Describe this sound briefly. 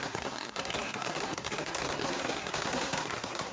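A string of firecrackers going off.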